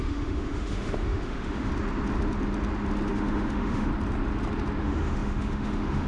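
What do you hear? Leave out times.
Electric scooter riding along a city street: heavy wind and road rumble on the microphone.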